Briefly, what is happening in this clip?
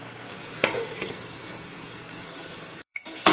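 A wooden spatula scraping and knocking against a clay cooking pot as a thick mutton curry is stirred, with a lid clattering on the pot. Scattered knocks and scrapes.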